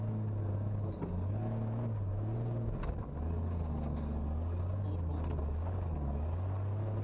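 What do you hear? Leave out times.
Turbocharged Nissan Patrol GQ's TB42 straight-six petrol engine working hard as the truck drives a rough off-road track, its revs rising and falling repeatedly with throttle.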